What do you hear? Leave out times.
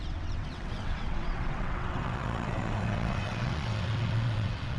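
A motor vehicle driving past.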